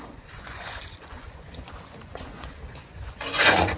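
A shovel scraping and scooping wet concrete on the wooden bed of a tractor trailer, with a louder rough scrape about three and a half seconds in.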